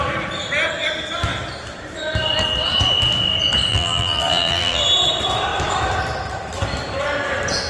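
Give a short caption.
Indoor basketball game on a hardwood court: the ball bouncing, players calling out, and high squeals now and then, echoing in a large gym.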